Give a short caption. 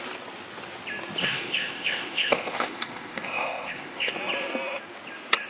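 Outdoor insect chorus: a steady high whine.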